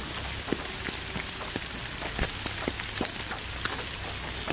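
Steady light rain, an even hiss with many separate drops pattering, one a little louder about halfway through.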